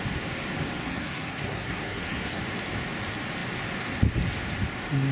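Steady outdoor background hiss picked up by the camcorder's microphone, with one short thump about four seconds in; a man's voice starts near the end.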